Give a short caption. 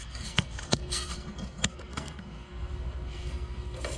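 Fingers rubbing and picking leftover badge adhesive foam off a truck's painted body panel: a rapid, irregular run of short scrapes and clicks over a steady low hum.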